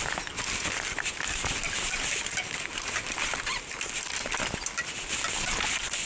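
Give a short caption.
ICE recumbent trike rolling over a rough dirt forest track.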